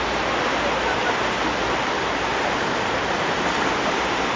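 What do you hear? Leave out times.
Sea surf on a beach, a steady even rushing roar with no single wave standing out.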